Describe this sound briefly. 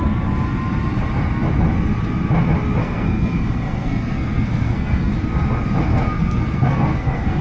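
London Underground S8 Stock train's traction motors whining down in pitch as the train brakes into a station, over a steady rumble.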